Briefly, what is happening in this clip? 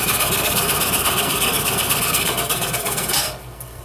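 Scroll saw cutting a marquetry piece, its blade running with a rapid, even chatter.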